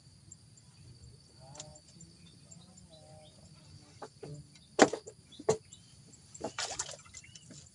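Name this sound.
insects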